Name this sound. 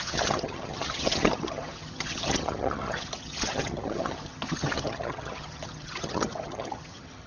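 water splashing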